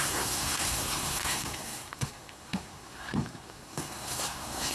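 Spade digging into soil at night: a rustling scrape of earth, then four sharp chops of the blade about half a second apart, the loudest about three seconds in.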